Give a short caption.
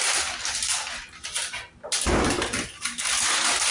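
Plastic packaging crinkling and rustling in long stretches.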